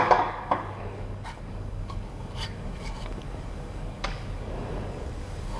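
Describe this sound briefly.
Tool head being handled and fitted on a Creality CP-01 3D printer/engraver: scattered clicks, knocks and rattles of plastic and metal parts.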